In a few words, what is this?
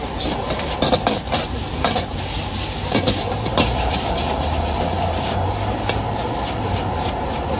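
wok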